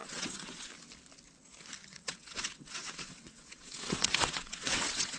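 Dry leaves and twigs crackling and rustling as gloved hands dig young egg-stage Amanita mushrooms out of the leaf litter, in clusters of small crackles with short quiet gaps.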